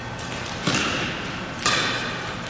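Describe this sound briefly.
Badminton rackets striking the shuttlecock in a doubles rally.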